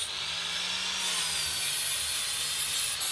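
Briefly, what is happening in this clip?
Handheld electric angle grinder running continuously as its disc grinds the edge of a steel cleaver blade to sharpen it, with the motor's pitch shifting now and then as the blade is pressed on.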